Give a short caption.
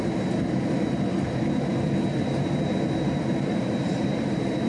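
Steady cabin noise inside an Airbus A321 taxiing on the ground: engines at idle and the air conditioning rushing, with a thin steady high whine over a low rumble.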